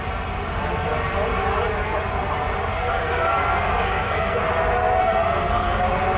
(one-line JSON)
{"title": "Derby, UK - british motorcycle grand prix 2006 ... free practice 125", "date": "2006-06-30 09:00:00", "description": "british motorcycle grand prix 2006 ... free practice 125 ... one point stereo mic to minidisk", "latitude": "52.83", "longitude": "-1.37", "altitude": "81", "timezone": "Europe/London"}